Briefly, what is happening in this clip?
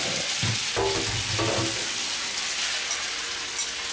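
Freshly drained pasta sizzling in a frying pan on very high heat as it is stirred, with a dense, steady hiss.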